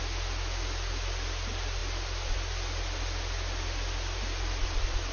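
Loud, steady static hiss spread evenly from low to high pitch, with a constant low hum underneath.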